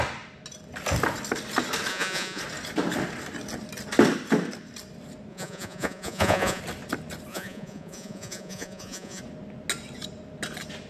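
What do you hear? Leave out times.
Hot asphalt mix being rodded with a metal tool in a steel briquette mold: irregular clinks, knocks and scrapes of metal on metal, in busy runs, over a steady hum.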